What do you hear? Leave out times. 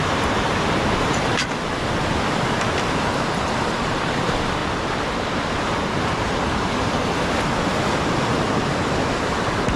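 Steady wash of lake waves with wind on the microphone.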